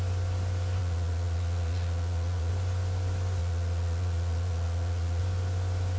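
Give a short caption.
Steady low electrical hum with several fainter steady higher tones over it, and a few faint knocks now and then.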